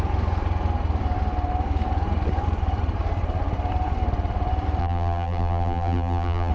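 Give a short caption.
Small single-cylinder motorcycle engine running steadily under throttle.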